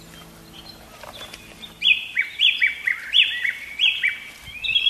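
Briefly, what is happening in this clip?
Songbirds singing.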